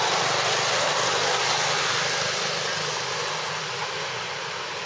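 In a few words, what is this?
ambient noise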